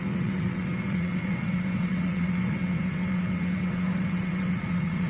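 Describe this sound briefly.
Tracked excavator's diesel engine running steadily at a constant speed while the machine works its hydraulics.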